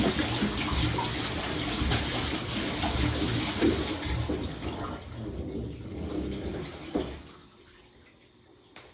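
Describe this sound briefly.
Samsung top-load washing machine with water rushing and sloshing inside the drum, with uneven low knocks.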